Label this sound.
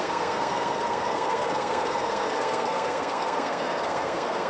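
diesel locomotive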